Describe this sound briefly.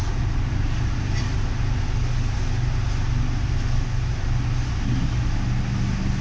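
Uijeongbu light rail train running between stations, heard from inside the car as a steady low rumble.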